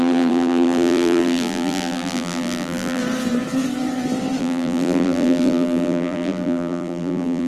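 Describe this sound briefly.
Race car engines running hard on a dirt track, the pitch climbing and dropping again and again as the cars accelerate, lift off and change gear.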